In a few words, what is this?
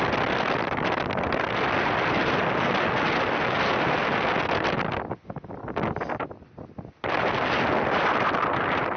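wind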